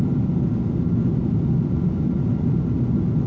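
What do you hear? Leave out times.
Steady rumble of an aircraft in flight, heard from inside the cabin, with a faint steady hum above it.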